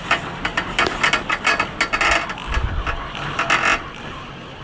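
Chairlift chair clicking and rattling in irregular bursts as it rides along the cable, with a low thump near the middle.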